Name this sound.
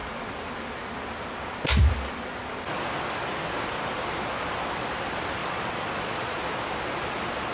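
knock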